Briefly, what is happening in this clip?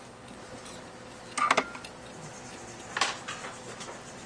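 Short clinks and clatters of small hand tools being handled and set down on a phone-repair bench.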